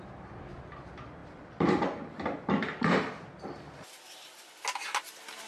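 Office chair's metal butterfly tilt mechanism clattering against a wooden tabletop as it is handled and set down: four or five sharp knocks from about two to three seconds in. Later come a couple of softer clicks and rustles of the plastic-wrapped seat being handled.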